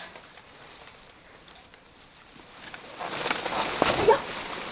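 Banana plant leaves and stalk rustling loudly with a few sharp cracks as a person climbs down the plant, starting about three seconds in, with a brief squeal in the middle of it.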